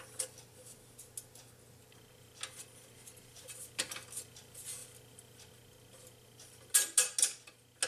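Scattered light metallic clinks and clicks of a wrench and nut being handled against a rolling stool's base while a swivel caster is bolted back on, with a quick cluster of louder clinks near the end.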